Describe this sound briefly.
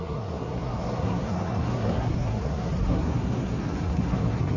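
Motorcycle engine accelerating hard through the gears.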